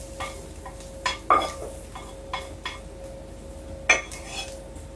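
Wooden spatula scraping and knocking against a frying pan as fried onions are pushed out onto a plate: a run of light knocks, the loudest about one and a half seconds in and again about four seconds in.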